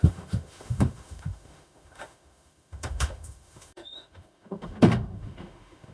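Door and footstep noises as people come in through a front door and walk into a room: a series of separate thumps and knocks, the loudest about five seconds in.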